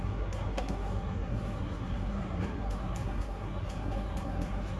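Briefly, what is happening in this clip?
A loud, steady machine drone with a low hum, over light scratching clicks from a tool scraping old RTV gasket maker off the oil pan's sealing edge.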